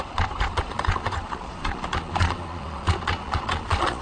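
Computer keyboard being typed on: a quick, irregular run of about a dozen faint key clicks as a word is typed out.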